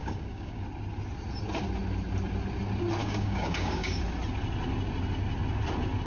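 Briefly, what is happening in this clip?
Mack LE natural-gas refuse truck running steadily.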